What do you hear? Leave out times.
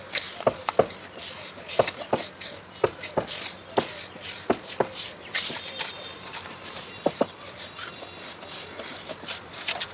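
Plastering trowel scraping and tapping wet cement plaster onto a brick wall: a busy run of irregular scrapes and clicks.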